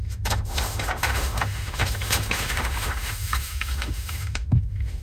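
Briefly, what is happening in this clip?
Paper being handled on a cutting mat: rustling and light tapping.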